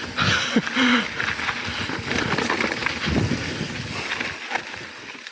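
Mountain bike rolling down a dirt and rock trail: tyre and gravel noise mixed with wind on the small action-camera microphone. It grows quieter near the end.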